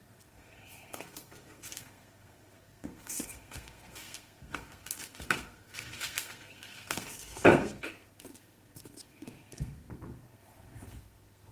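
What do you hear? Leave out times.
Pliers and a length of wire being handled on a table: scattered small clicks, taps and rustles.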